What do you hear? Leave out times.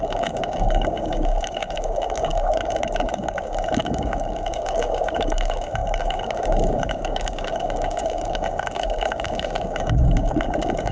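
Underwater sound heard through a submerged camera.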